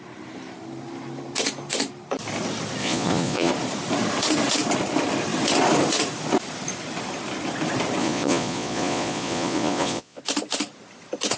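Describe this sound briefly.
Sharp clicks, mostly in quick pairs, about six pairs, amid light knocks and rustling of pine boards being handled and fastened on a wooden frame.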